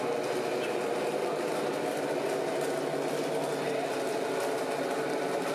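Radio-controlled scale model trucks running steadily, a continuous small-motor hum with several steady tones.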